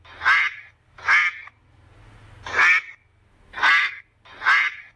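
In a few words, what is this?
duck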